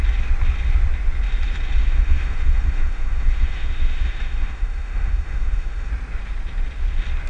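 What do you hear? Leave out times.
Wind buffeting the microphone of a moving camera.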